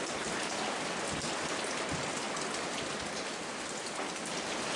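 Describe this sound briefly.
Steady rain falling.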